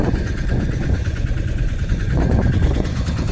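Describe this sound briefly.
Small boat outboard motor idling steadily.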